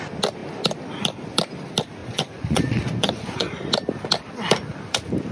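Claw hammer striking a metal tent peg, steady metallic clinks about two and a half times a second, driving the peg into hard ground that resists it.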